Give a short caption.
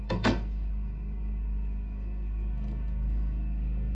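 Steady low mechanical hum of a running machine.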